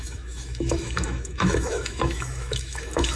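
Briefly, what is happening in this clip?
A wooden spoon stirring a thick tomato, rice and vegetable mixture in a stainless steel pot, with irregular soft knocks and scrapes of the spoon against the pot.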